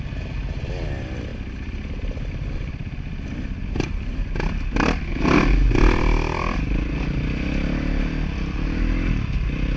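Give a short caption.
Dirt bike engine running and revving up and down as it rides a rough trail, heard from on the bike.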